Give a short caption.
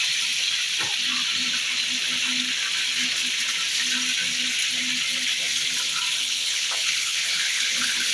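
Chicken seekh kebabs shallow-frying in hot oil in a frying pan.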